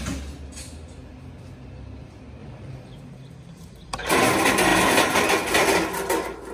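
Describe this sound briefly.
A low hum.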